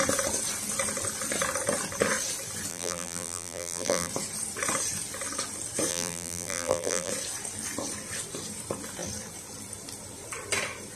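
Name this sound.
frying onion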